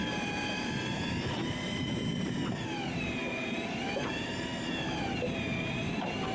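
Electric fishing reel's motor whining as it winds in line against a heavily pulling lingcod, its pitch slowly rising and falling with the changing load. A few light clicks sound over it.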